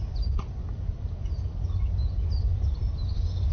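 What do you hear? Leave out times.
Small birds chirping in short, repeated high notes over a steady low rumble.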